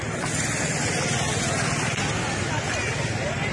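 Steady vehicle noise: an engine running under a hiss of road or wind noise, with a couple of faint clicks.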